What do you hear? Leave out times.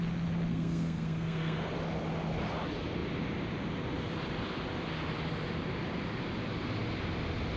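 2019 Kawasaki jet ski engine running under way, over a steady rush of water and wind.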